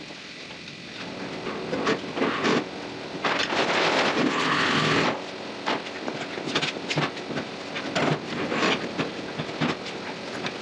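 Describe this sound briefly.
Wheeled shop machinery, a table saw on a mobile base and a drum on casters, being rolled across a concrete floor: casters rattling and rumbling, with scattered knocks and clunks.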